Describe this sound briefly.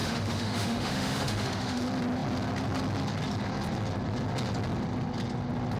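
Peugeot 206 rallycross car's engine heard from inside the cabin at full race effort: revs climbing through the gears, dropping sharply under braking a few times and pulling hard again, over a hiss of tyre and road noise.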